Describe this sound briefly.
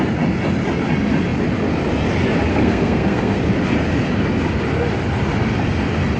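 Freight cars of a long mixed train, covered hoppers and bulkhead flatcars, rolling past at steady speed: a continuous rumble of steel wheels on rail with clickety-clack over the joints.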